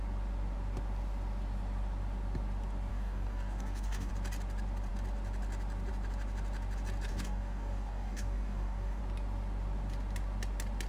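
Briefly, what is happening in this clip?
A steady low hum with a string of evenly spaced overtones.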